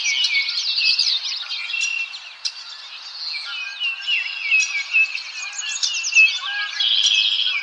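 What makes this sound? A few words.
birds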